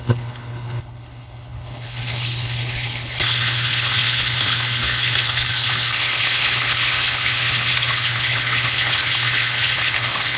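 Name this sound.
frying meat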